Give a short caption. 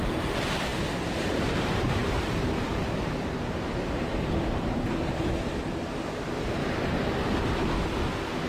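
Rough ocean surf breaking and churning against a rocky cliff base: a steady wash of crashing water, with wind on the microphone.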